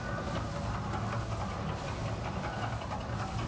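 Mirage volcano show erupting: a loud, steady rushing hiss of gas flames bursting up across the lagoon, with a low rumble underneath.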